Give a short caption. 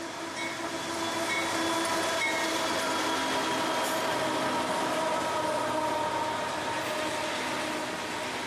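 CSX freight train passing close by.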